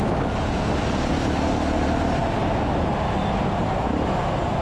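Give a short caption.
A road vehicle's engine running on the move, over a steady rumble of road and wind noise. Its pitch rises and falls several times as it speeds up and eases off.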